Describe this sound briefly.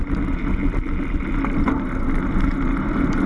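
Mountain bike riding fast along a forest trail: a steady rush of wind and tyre noise with scattered rattles from the bike over the ground.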